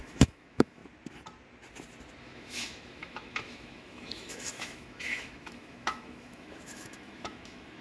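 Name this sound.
clutch linkage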